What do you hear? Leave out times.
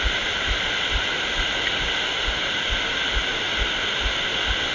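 Steady rush of creek water spilling over a low concrete dam, with frequent soft low thumps underneath.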